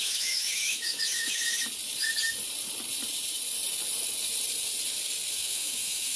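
Miniature live-steam tank locomotive blowing off steam at its safety valves: a steady hiss, with two short faint high tones about a half and one and a half seconds in.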